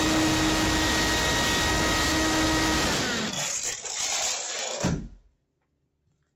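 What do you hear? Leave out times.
Blaring, heavily distorted noise blast, extremely loud, with a few steady tones running through it, of the kind given a headphone warning.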